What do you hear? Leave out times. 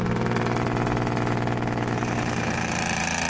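Semi truck's diesel engine with its compression-release engine brake (Jake brake) engaged.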